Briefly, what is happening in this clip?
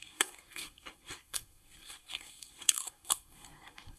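Close-miked chewing of a mouthful of pastry: a run of small crunchy clicks, wet mouth sounds and lip smacks.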